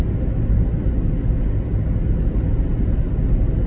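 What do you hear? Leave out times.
A car being driven, with steady road and engine noise heard as a low, even rumble.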